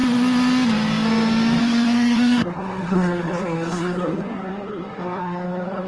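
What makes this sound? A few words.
race car engine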